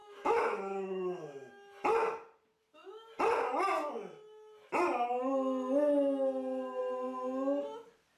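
A puppy howling: a few short yelping howls that slide in pitch, then one long, steady howl of about three seconds, with a new howl starting near the end.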